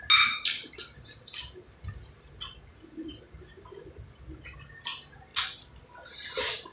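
Eating rice and curry by hand: a sharp ringing clink against the plate just under half a second in, a smaller one right after, then wet mouth clicks and smacks three times as a handful goes into the mouth.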